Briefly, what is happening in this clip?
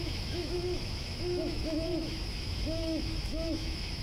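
Owl hooting in three bouts of several short, arched notes each, over the steady high chirring of insects and the low crackle of a campfire with a few sharp pops.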